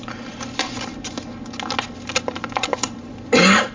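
Plastic blister packaging being handled: a run of small crinkles and clicks, with one louder crackle about three and a half seconds in.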